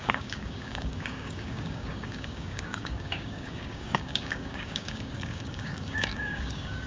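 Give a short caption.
A cat chewing and biting a raw fish head, with scattered sharp clicks of its teeth on the fish.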